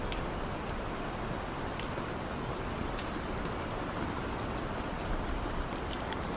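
Steady rain sound with faint scattered drop clicks.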